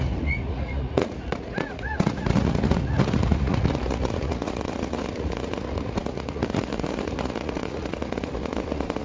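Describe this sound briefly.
Fireworks display: a continuous barrage of booming shell bursts and crackling, with no pause.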